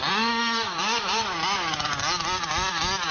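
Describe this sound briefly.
Taylor 50cc two-stroke engine of a 1/5-scale Kraken Vekkta RC buggy revving up and down again and again as it is driven around a dirt track.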